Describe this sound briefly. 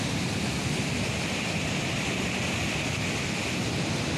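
Steady rushing of a river in flood, its muddy water running fast.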